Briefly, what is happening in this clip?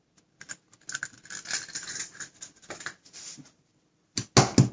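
Eggs cracked on the rim of a stainless steel bowl: groups of sharp taps and cracking shell.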